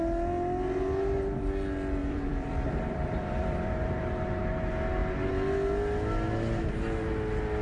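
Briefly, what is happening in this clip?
BMW E93 M3's V8 through a Gintani aftermarket exhaust, accelerating ahead of a following car.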